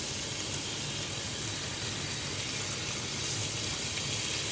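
Bacon frying in a pan, a steady sizzle.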